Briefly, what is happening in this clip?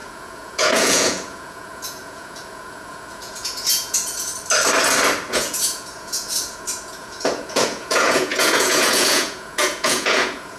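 Metal cutlery and dishes clattering as they are handled and set down, in two spells of knocks and rattles.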